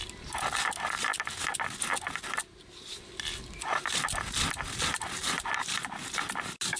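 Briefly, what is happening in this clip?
Dry-roasted whole spices being ground on a Bengali shil-nora: a stone roller scraping and grating over a flat stone slab in quick back-and-forth strokes. The strokes come in runs broken by brief pauses.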